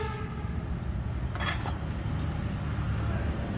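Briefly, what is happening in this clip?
Outdoor background.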